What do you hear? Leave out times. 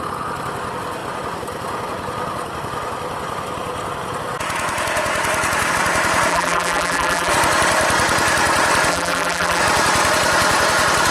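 Single-cylinder diesel engine of a two-wheel hand tractor running steadily while it works a muddy rice paddy.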